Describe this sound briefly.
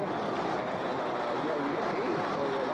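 Steady wind rush over the camera's microphone from riding an e-bike at about 11 mph, mixed with tyre noise on a grooved concrete path and scattered light ticks.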